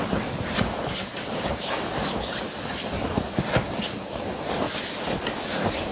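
Oiled hand sliding and rubbing over bare skin during a massage, faint soft swishing strokes, with a couple of small clicks near the middle and end.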